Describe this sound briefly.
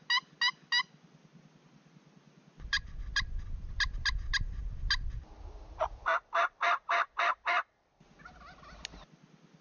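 Pot-style friction turkey call, a striker drawn across its surface, making hen yelps in three runs: a steady run of about a dozen yelps, a shorter run of about seven after a pause.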